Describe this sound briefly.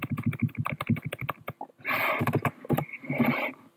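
Typing on a computer keyboard: quick runs of key clicks and thuds.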